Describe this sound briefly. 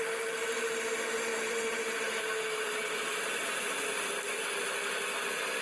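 A motor running steadily, its hum wavering slowly up and down in pitch.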